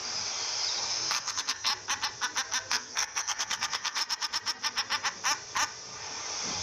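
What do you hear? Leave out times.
Common shelduck calling.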